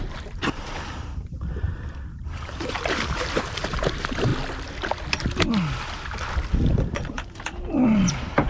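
A freshly landed cobia thrashing in a small boat: scattered knocks and thumps on the hull and deck, with a few short, low grunts that fall in pitch.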